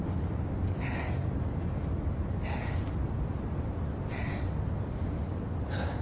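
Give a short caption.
A man breathing hard, catching his breath between sets of push-ups and squats.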